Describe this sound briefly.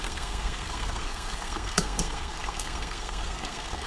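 Chicken pieces deep-frying in hot oil in a saucepan: steady sizzling and bubbling.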